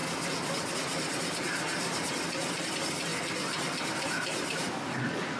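Wire whisk beating thick batter in a stainless steel bowl: rapid rhythmic clicks and scrapes of the wires against the metal. The clicking stops a little before five seconds in and is followed by a single low thump.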